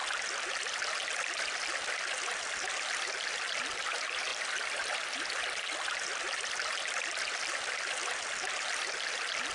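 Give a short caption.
Aquarium bubbles: a steady fizz of many small bubbles rising and popping in water.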